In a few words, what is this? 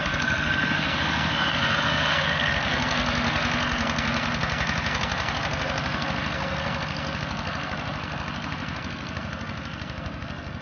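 tractor engine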